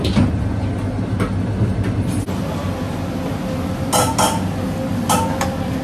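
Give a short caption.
Metal baking trays clanking against each other and against metal surfaces.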